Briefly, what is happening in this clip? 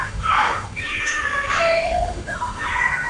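A cat meowing repeatedly.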